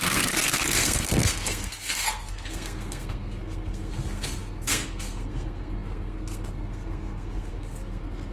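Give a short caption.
Baking parchment crinkling and rustling as it is pressed and crumpled into a pastry-lined tart tin.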